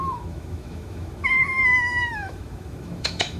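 A 3-4-week-old kitten mewing: a short high mew, then a longer mew of about a second that slides down in pitch. A couple of sharp clicks follow near the end.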